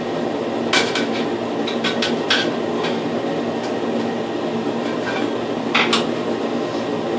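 Metal parts of a vanity light fixture clinking as they are handled: one sharp clink about half a second in, several lighter ones soon after, and another pair about five and a half seconds in, over a steady hum.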